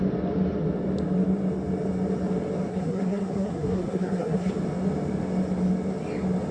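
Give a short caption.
Blacksmith's forge running: a steady rushing noise over a constant low hum, with no hammer strikes.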